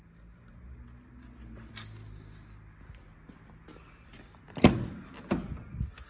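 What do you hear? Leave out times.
Low rumble of the camera being carried.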